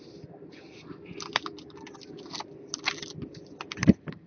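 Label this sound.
trading cards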